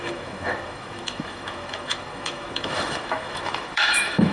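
Light rubbing and small ticks of a rag wiping swarf out of a freshly drilled bolt hole in a motorcycle crankcase, then a sharp metallic click with a brief high ring about four seconds in.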